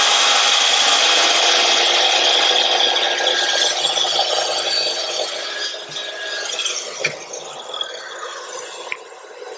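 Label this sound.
mitre saw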